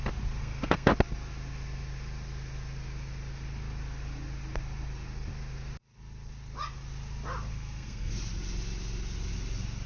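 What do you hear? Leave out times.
Ride-on lawn tractor engine running steadily, in several clips joined by abrupt cuts, one of them with a steady hiss over the engine.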